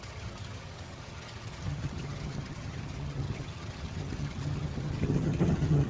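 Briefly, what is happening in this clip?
Steady heavy rain with two long rolls of thunder.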